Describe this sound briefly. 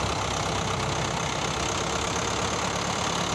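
A farm tractor's diesel engine runs steadily as the tractor works a levelling blade through loose soil.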